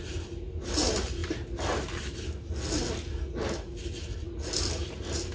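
Soft, irregular scraping and rustling strokes, roughly one a second, from hands handling the birdcage and its fittings, over a faint steady hum.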